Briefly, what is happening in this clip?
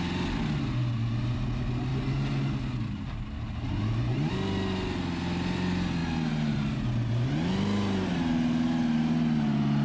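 Bugatti Type 35B replica's straight-eight engine revving up and down over and over as the car pulls away and drives past.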